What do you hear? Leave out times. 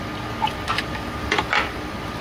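Plastic ladle scraping and knocking inside a glass jar while canned trout is scooped out into the soup pot.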